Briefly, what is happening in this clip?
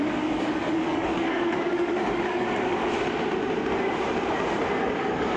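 Metro train moving past the platform and gathering speed: a steady rumble of wheels on rails.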